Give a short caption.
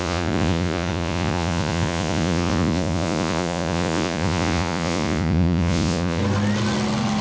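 Several demolition derby compact cars' engines revving hard and dropping back, overlapping one another without a break as the cars push and ram each other in the mud.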